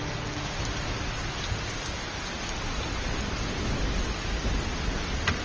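Steady rain falling, with a low rumble of thunder underneath and a few sharper drop ticks near the end.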